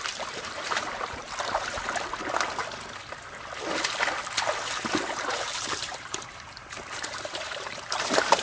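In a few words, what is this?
water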